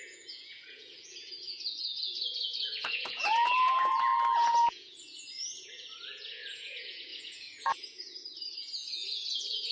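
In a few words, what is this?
birds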